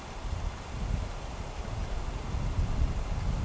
Three Pines Rd., Bear Lake, MI, USA - November Breeze and Ducks
Breezy evening, just as wind is starting to kick up for the night. Geese very high overhead, and ducks some distance out from the north shore. As heard from the top of steps leading down to water's edge. Stereo mic (Audio-Technica, AT-822), recorded via Sony MD (MZ-NF810).
November 2015